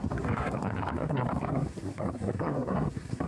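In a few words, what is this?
wind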